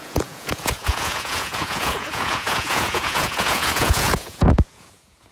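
Close, loud crackling and scraping as a hiker flounders through deep snow with the phone pressed against his body, snow crunching and clothing rubbing on the microphone. It ends about four and a half seconds in with a short heavy thump, then goes quiet.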